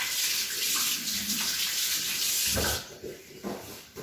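Water running from a kitchen tap, shut off about three seconds in with a short knock.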